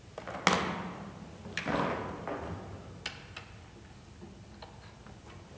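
Acoustic guitar strummed twice, each strum ringing and fading away, with light clicks and ticks in between as the tuning pegs are handled.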